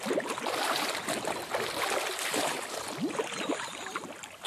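Water splashing and sloshing irregularly around a scuba diver swimming face-down at the surface of a pond.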